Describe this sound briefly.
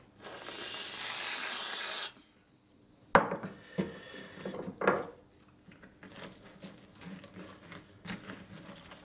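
Metal knife and fork clicking and scraping on a wooden cutting board, with chewing of crisp waffle in between.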